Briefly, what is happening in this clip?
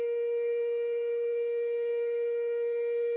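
Sentry 3V8 outdoor warning siren sounding its steady alert signal, holding one pitch.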